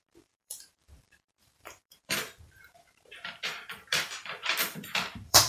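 K'nex plastic rods and connectors clicking and rattling as they are fitted together by hand: a few light clicks, then a busy run of clicks and scraping in the second half, with the sharpest snap near the end.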